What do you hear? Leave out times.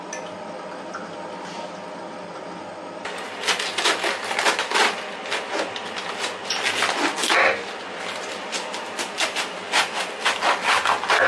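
Small clinks of utensils against a glass measuring cup as a sauce is mixed.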